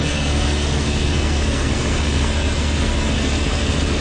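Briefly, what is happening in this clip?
FSC Żuk van's engine and road noise heard inside the cab at about 100 km/h.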